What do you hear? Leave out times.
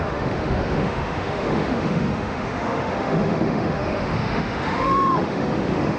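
Whitewater rapids rushing loudly and steadily around an inflatable raft.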